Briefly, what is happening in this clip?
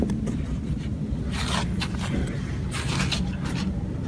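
A hand stroking a husky's thick fur, with irregular rustling and scraping strokes close to the microphone, over a low steady hum.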